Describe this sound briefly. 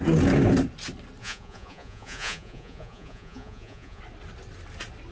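Aluminium pots and lids knocked and set down on a wooden table, with a metal spoon clinking in a stainless steel bowl: scattered clinks and knocks.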